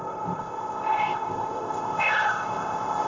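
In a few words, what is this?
animal call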